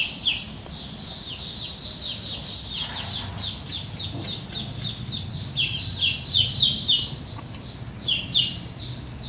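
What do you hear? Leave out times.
A small group of ducklings peeping almost without pause.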